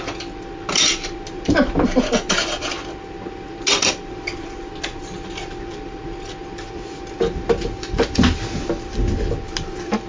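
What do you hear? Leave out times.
Game chips clicking and clattering as they are handled in a slotted pegboard game board.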